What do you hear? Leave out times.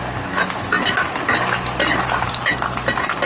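A metal spatula clinking and scraping irregularly against a wok as fried potatoes are stirred and lifted out, over faint sizzling oil.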